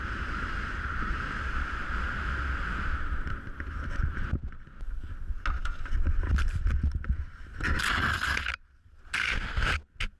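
Snowboard sliding and scraping over packed snow, with a steady hiss and the low rumble of wind on the camera microphone. From about seven and a half seconds in come several loud bursts of scraping and thuds, with short quiet gaps, as the rider falls and tumbles in the snow.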